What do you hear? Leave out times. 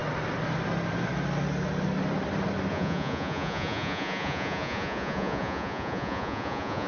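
Steady road traffic, with the engine hum of heavy vehicles rising and falling as they pass.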